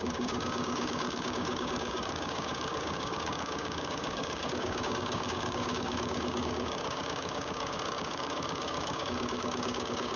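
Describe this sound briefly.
Embroidery machine stitching a tack-down line through a square of quilt batting in the hoop.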